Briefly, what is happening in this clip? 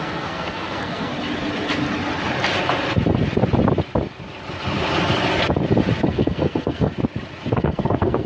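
A vehicle engine running with a steady hum.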